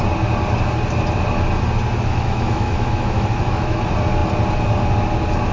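Fendt 933 Vario tractor's six-cylinder diesel engine running steadily while driving, heard from inside the cab, with a deep even drone and a faint steady whine above it.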